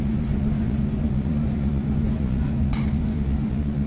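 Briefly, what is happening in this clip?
Steady low drone of ship diesel engines from a large passenger ship berthing with a tug at its bow.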